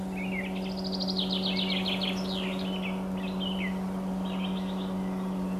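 Songbirds singing: a fast trilled phrase, then several short falling notes, over a steady low hum that stops abruptly near the end.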